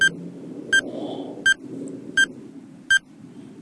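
Countdown timer beeping: six short, high-pitched beeps, evenly spaced about 0.7 seconds apart.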